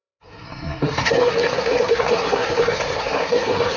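Single-lever mixer tap turned on, water running steadily into a ceramic bathroom basin. The rush starts about half a second in and fills out about a second in, with a steady tone under the splashing.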